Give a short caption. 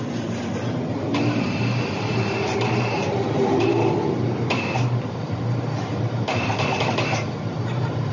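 Metalworking machine running with a steady low hum, overlaid by irregular metallic scraping and knocking.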